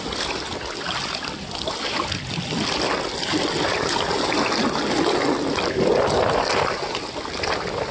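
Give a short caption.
Small waves lapping and splashing irregularly against rocks at the water's edge.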